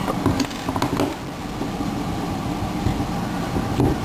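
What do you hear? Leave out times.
Light, scattered clicks and taps as a small Phillips screwdriver works the screws on a Creative Zen Vision W's back case.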